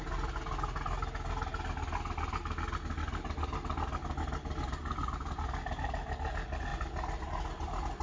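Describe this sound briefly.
Heavily modified, 1000-horsepower 2012 Cadillac CTS-V's supercharged 6.2-litre V8 idling steadily with a low rumble.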